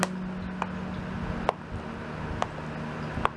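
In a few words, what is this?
toy handling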